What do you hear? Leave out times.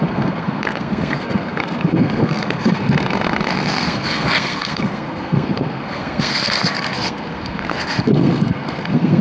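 Wind buffeting the microphone in irregular gusts over a steady outdoor hiss, with a few brief rustles.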